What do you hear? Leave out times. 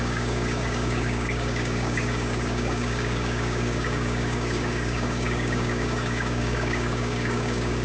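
Aquarium pumps and filters running: a steady low electrical hum over the wash of moving water.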